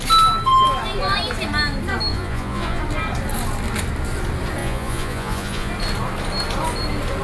Zhongshan Rd., East Dist., Chiayi City - Checkout
in the Convenience stores, Sony PCM D50 + Soundman OKM II